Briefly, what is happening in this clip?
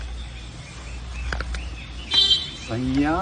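Low outdoor rumble with a few faint clicks.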